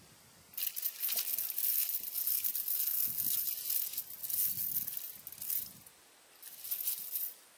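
Wet splashing and rattling in a small water-filled mud hole as a fish is hauled out by hand on a chain: a dense crackling noise starting about half a second in and lasting about five seconds, then a shorter spell near the end.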